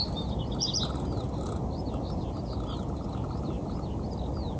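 Small birds chirping in quick, repeated high notes over a steady low rumble.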